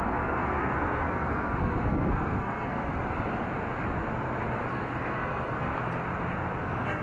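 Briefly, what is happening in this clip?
City street ambience recorded through a tiny spy camera's built-in microphone: steady traffic noise with indistinct voices of passers-by, all sounding muffled and narrow.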